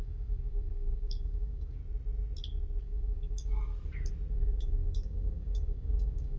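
Light, irregular clicks and taps of a small metal tool against an electromagnetic door lock's metal housing as it is handled, with a short scraping rustle about halfway, over a steady low hum.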